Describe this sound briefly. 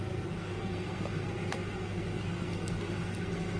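A steady electric motor hum from an appliance.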